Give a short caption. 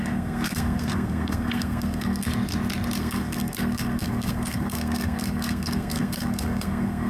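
Rapid runs of small metallic clicks and ticks from a hex key working the cylinder head bolts of a Toyan FS-L400 model four-stroke engine as they are snugged down in sequence, over a faint steady low hum.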